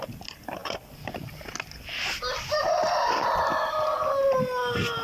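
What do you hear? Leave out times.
Dogs gnawing bones, with scattered sharp cracks and crunches.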